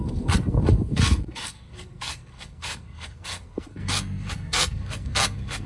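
Dry grain being winnowed in a woven basket tray: the grain hisses and rattles against the basket with each toss and shake, about three or four swishes a second. A low rumble runs under it for the first second and a half or so.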